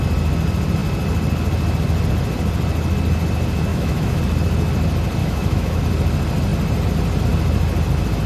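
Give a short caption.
Helicopter in flight, heard from inside the cabin: a loud, steady rotor and engine drone with a low rhythmic throb.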